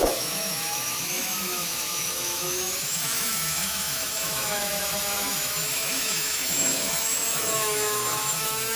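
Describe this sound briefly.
Handheld electric angle grinder with a sanding disc running continuously against teak wood. Its high whine wavers in pitch as the pressure on the wood changes.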